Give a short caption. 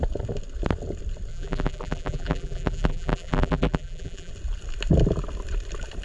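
Underwater sound heard through an action camera's waterproof housing: a muffled low rumble of moving water with gurgling and scattered clicks and knocks.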